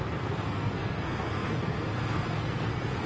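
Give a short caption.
A passenger train behind Pennsylvania Railroad EMD E8 diesel locomotives rumbling steadily across a steel truss bridge.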